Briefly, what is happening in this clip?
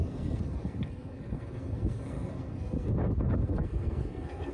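Wind gusting and buffeting the microphone on and around a moored boat.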